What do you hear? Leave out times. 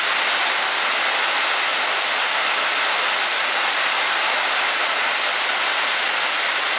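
Small WR27-1 gas-turbine APU running steadily at full governed speed: a loud, even jet rush and whine.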